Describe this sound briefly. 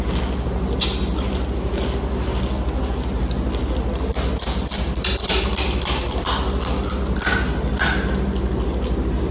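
Close-up crunching and cracking of crisp pani puri snacks.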